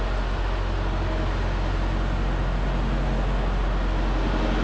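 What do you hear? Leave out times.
Semi truck's diesel engine idling with a steady low hum while a fuel nozzle fills the truck's saddle tank with diesel.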